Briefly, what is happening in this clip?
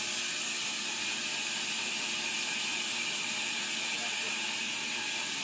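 Sawmill band saw running steadily and cutting through a squared hardwood timber, a constant high hiss over a steady machine hum.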